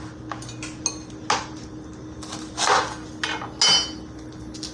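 Kitchen knife trimming Brussels sprouts on a plastic cutting board: scattered short knocks and taps of the blade on the board, the two loudest about three and four seconds in, the last with a brief metallic ring.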